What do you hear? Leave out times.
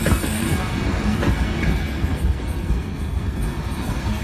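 ÖBB Intercity passenger coaches rolling slowly past, with wheels rumbling and clicking over the rail joints and faint wheel squeals.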